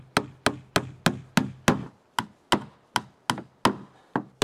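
A hammer driving nails into wooden strips on a wooden door: sharp, evenly spaced strikes, about three a second.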